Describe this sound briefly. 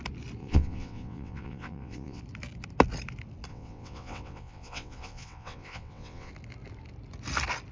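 Flat pry bar working under asphalt three-tab roof shingles to loosen and pull the nails: intermittent scraping of the bar against the shingles. A few sharp clicks come through.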